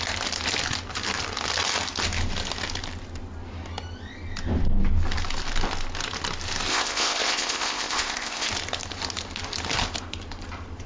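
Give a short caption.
Foil-lined plastic instant noodle packet being torn open and crinkled by hands, with its small plastic sauce sachets rustling as they are handled.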